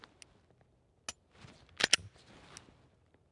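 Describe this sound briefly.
Semi-automatic pistol being dry fired.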